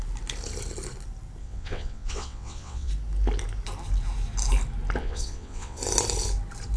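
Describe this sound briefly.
Close-up chewing and biting of crispy rice pancake (banh xeo).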